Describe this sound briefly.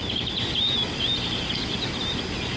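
Small birds chirping and trilling in a dense, continuous high-pitched chorus over a steady low background hiss.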